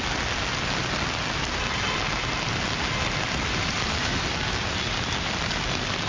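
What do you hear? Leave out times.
Heavy rain falling steadily on a wet street and on an umbrella overhead, with a low rumble of passing road traffic underneath.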